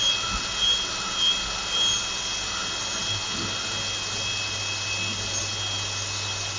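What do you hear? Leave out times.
High-speed dental handpiece running with a steady high-pitched whine, its bur cutting the margin of a front tooth on a dental manikin. Brief louder pulses come at intervals as the bur works the tooth.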